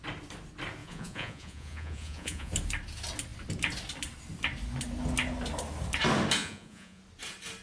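Floor jack pushed on its casters across a concrete floor by its long handle: rattling clanks over a low rolling rumble that ends in a louder scrape about six and a half seconds in.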